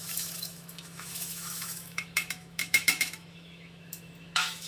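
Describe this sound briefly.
Roasted peanuts, garlic cloves and sesame seeds being tipped off a stainless steel plate into a steel mixer-grinder jar, sliding and rattling against the metal.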